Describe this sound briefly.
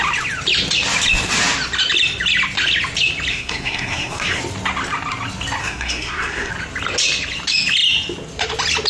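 Cockatiel chirping: scattered short calls.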